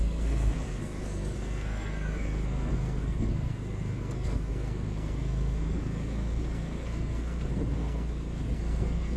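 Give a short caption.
Motorcycle engine running at low speed, a steady low rumble through the whole stretch.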